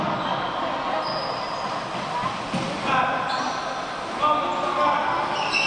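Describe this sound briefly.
Indoor handball game: the ball bouncing on a wooden court, shoes squeaking and players shouting, all echoing in a large sports hall.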